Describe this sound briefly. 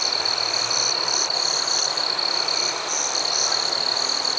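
Night insects chirping: a steady high trill with a higher, pulsing chirping above it, over a soft hiss.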